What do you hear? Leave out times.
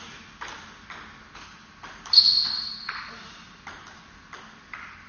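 Table tennis rallies: the ball clicking irregularly off the table and the players' bats, many hits leaving a short ringing ping.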